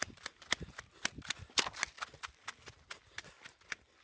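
Quick, regular footsteps on a dirt path as a person hurries along, slowing to a walk about halfway through.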